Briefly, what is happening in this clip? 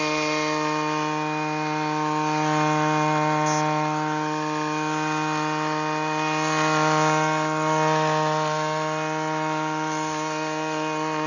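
Weed eater (string trimmer) engine revving up from idle.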